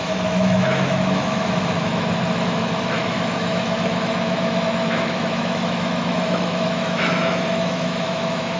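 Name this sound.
diesel train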